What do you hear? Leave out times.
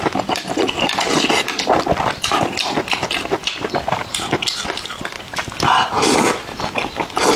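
Close-miked slurping of noodles and broth from a bowl, a string of loud slurps with wet chewing and smacking between them.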